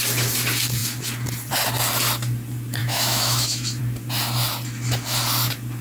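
Felt-tip marker rubbing and scratching on sketchbook paper in short, uneven strokes while colouring in, faint, over a steady low hum.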